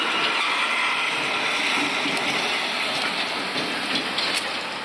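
Steady city street noise: a continuous rushing hum of passing traffic.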